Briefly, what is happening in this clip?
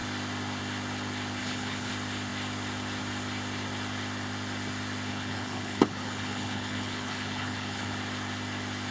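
Hot-air rework gun blowing steadily at 60% flow, a hiss with a steady hum, heating surface-mount resistors until their solder melts. Six sharp clicks come through it at intervals.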